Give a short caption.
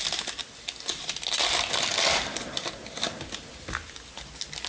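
Foil trading-card pack wrappers being torn open and crinkled by hand, in short intermittent bursts.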